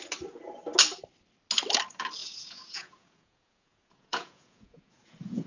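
Two bursts of rustling and knocking, each about a second and a half long, then a single sharp knock near the end. This is handling noise from the phone camera being carried and moved while walking.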